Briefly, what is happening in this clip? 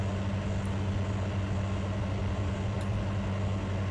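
A steady low hum that holds an even level throughout.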